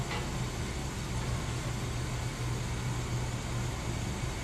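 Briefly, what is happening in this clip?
Steady low hum and rumble of boiler-room equipment running.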